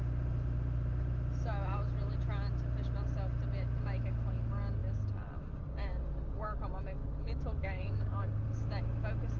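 Engine and road drone heard inside a moving vehicle's cab, a steady low hum that eases off about five seconds in and comes back near the end.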